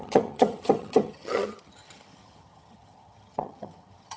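Cleaver chopping parsley on a wooden cutting board, about three chops a second, stopping about one and a half seconds in. A single knock follows near the end.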